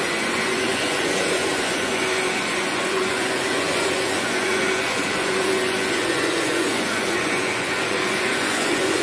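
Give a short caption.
Upright vacuum cleaner, the Workhorse, running steadily over carpet, a continuous motor drone with a steady hum.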